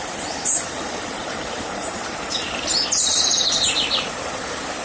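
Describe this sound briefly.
Shallow river running over rocks and small riffles, a steady rush of water, with birds calling at intervals.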